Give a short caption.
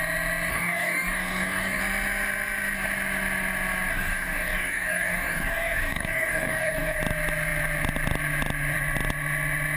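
1998 Honda CBR900RR Fireblade's inline-four engine heard from onboard while riding, its revs rising and falling gently as the bike is ridden through corners.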